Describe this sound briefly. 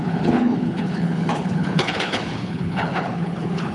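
Volvo EC480E high-reach demolition excavator running steadily while its demolition shear crunches and tears through a steel silo wall, with irregular sharp metal cracks and bangs over the engine.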